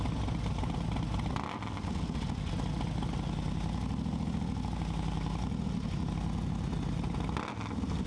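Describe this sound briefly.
Harley-Davidson CVO Road Glide ST's Milwaukee-Eight 121 V-twin running through an aftermarket SP Concepts 2-into-1 exhaust, with stock cam.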